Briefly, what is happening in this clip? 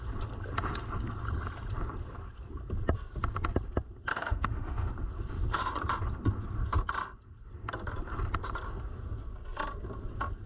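Kayak on choppy water: water splashing and slapping against the hull and paddle, over a steady rumble of wind on the microphone.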